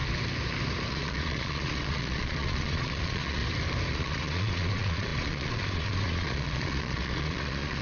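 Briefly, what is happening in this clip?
Steady splashing hiss of a pond fountain's spray falling back onto the water, over a low, uneven rumble.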